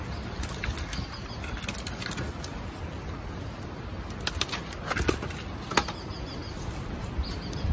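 Split firewood being stacked: scattered wooden knocks and clatter as pieces are set onto the pile, the loudest two about five and six seconds in, over a low steady rumble.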